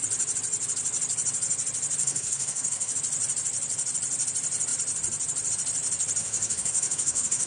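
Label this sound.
truck engine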